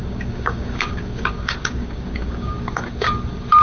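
A dozen or so faint, scattered clicks and taps as a ceramic light-up tree with plastic bulbs is handled and turned, with a faint thin high tone near the end.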